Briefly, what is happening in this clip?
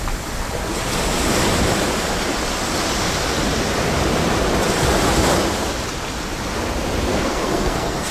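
Ocean surf washing onto a shore, swelling and easing in waves.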